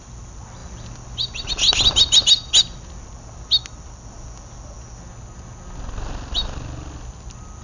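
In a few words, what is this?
songbird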